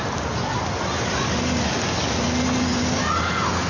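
An SUV's engine and tyres as it pulls away: a steady low rumble that swells a little about two seconds in.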